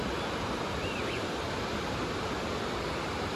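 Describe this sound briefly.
Steady rushing of a mountain river, an even roar of fast water, with a few faint high chirps over it.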